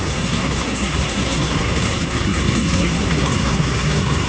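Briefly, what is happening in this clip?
Cammed 6.0 LS V8 with an LS3 top end in a fourth-generation Camaro SS, idling steadily through a Magnaflow exhaust with the lopey cammed idle the owner calls a "popcorn machine". It is the engine's first run after months of sitting.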